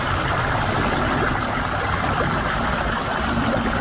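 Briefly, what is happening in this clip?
Shallow mountain stream flowing and trickling over smooth bedrock, a steady babble of water.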